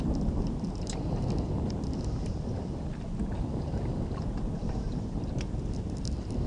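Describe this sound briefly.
Wind buffeting the microphone as a steady low rumble, with a few faint scattered ticks.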